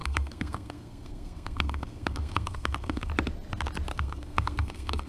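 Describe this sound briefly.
Typing on a NovelKeys NK65 65% custom mechanical keyboard with lubed Gateron Milky Yellow linear switches and PBT keycaps, as a keyboard sound test.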